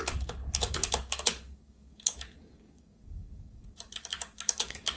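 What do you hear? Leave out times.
Computer keyboard typing: quick runs of keystrokes in two bursts, with a few single key taps in between.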